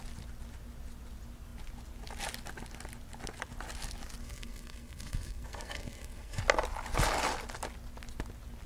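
Pet rat rustling and scratching at a cardboard cereal box, with scattered small clicks and a louder burst of rustling about six and a half seconds in, over a low steady hum.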